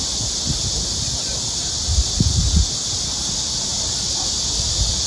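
Steady high buzzing chorus of cicadas in the surrounding trees, holding one even pitch without pauses. Low rumbling bumps on the microphone come and go, strongest between about one and a half and two and a half seconds in.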